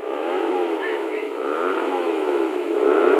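Motor vehicle engines revving, their pitch rising and falling repeatedly, loudest near the end.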